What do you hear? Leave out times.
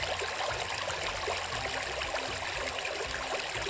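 Steady running water, like a trickling stream, at an even level without pauses.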